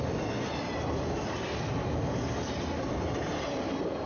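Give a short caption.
Empty intermodal flatcars of a freight train rolling past at speed: a steady wheel-on-rail roar with a regular clatter over rail joints and a thin wheel squeal.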